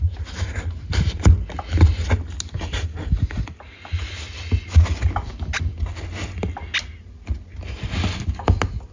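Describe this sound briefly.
Close handling noise of fingers rubbing, scraping and pulling at the rubber door seal of a front-loading washing machine.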